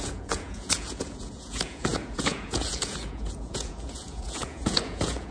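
A tarot deck being shuffled by hand: an uneven run of quick card flicks and taps.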